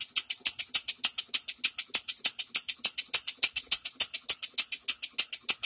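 Rebuilt model bar-stock steam engine running on compressed air, its exhaust giving rapid, even, hissy chuffs, roughly eight a second. It runs without a knock, though it still has an air leak at the inlet.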